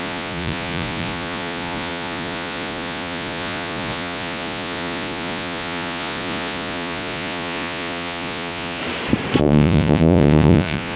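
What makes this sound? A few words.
wind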